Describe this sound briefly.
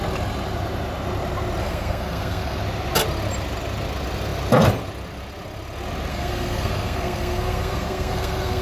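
Diesel engines of a Caterpillar excavator and crawler bulldozer running steadily as they push and drag a broken-down bulldozer.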